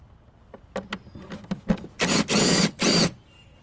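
Cordless impact driver running a screw out of the DME cover on a BMW E46, in three short loud bursts about two seconds in. A few light metal clicks of the bit going onto the screw come just before.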